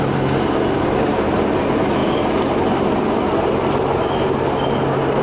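A steady low engine-like hum over a continuous rush of noise, with faint short high chirps now and then.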